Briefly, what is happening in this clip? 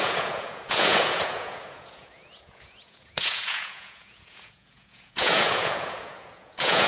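Semi-automatic gunfire from an AR-15-style rifle, single shots and quick strings of two to five, each shot trailing off in a long echo.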